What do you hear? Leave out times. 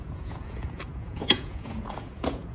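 A few slow footsteps on a gravel floor with scattered soft knocks and creaks.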